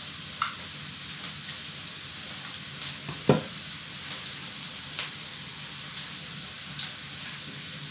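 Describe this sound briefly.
Onion and garlic sautéing in cooking oil in a frying pan, a steady sizzle. A few short sharp clicks stand out over it.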